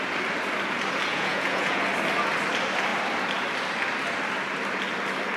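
Audience applauding, a steady patter of clapping hands, with voices underneath.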